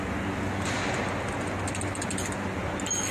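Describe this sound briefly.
Steady hum of an injection molding machine, with light clicks and clinks as molded LED lamp cup shells are pulled off the mould cores by hand.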